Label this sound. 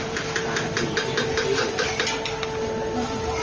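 dishes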